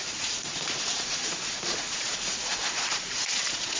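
Disposable diapers rustling and crinkling as hands stack and press them together, with a sharper crackle about three and a half seconds in.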